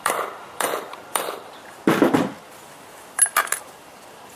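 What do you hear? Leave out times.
Hammer blows setting a metal snap fastener.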